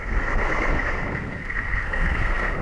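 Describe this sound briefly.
Skis sliding and scraping over packed snow during a downhill run, swelling and fading with the turns, with wind rushing over a helmet-mounted camera's microphone.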